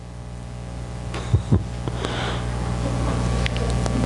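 Steady low electrical hum with a buzz of overtones and a faint hiss, growing gradually louder. Two soft brief knocks come close together about a second in.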